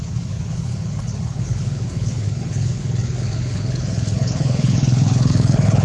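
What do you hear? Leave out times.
Motorbikes and other road traffic going past, a steady low rumble that swells and fades several times as vehicles pass one after another.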